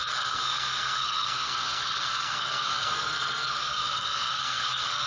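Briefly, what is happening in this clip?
MJX X101 quadcopter's motors and propellers running in flight, heard close up through a camera mounted on the drone: a steady high whine over a rush of noise.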